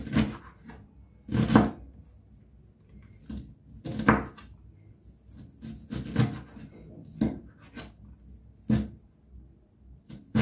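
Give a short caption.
Kitchen knife chopping a red onion on a plastic cutting board.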